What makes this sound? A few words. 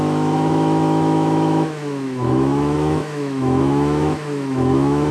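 brush cutter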